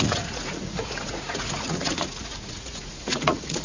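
Metal shovel scraping across a wooden boat's floorboards and scooping a load of wet fish, in a few separate scrapes and slaps, one at the start and another near the end.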